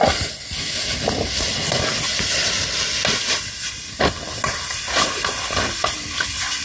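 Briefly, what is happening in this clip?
Metal spoon stirring and scraping greens frying in a pan over a wood fire, with a sizzle and clinks against the pan under a low rumble.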